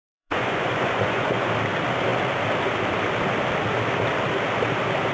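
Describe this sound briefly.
Mountain stream water rushing and splashing down a small rock cascade edged with ice, a steady full rush.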